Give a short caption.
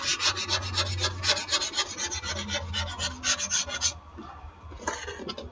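Dry 220-grit sandpaper rubbed by hand over hardened wall spackle on a foam RC airplane part, in quick back-and-forth scratchy strokes.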